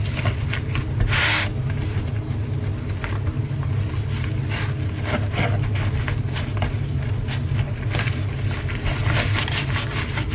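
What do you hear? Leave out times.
Bamboo kimbap rolling mat rustling and clicking as hands roll and press a seaweed rice roll in it on a wooden cutting board.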